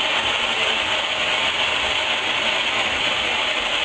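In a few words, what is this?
steam locomotive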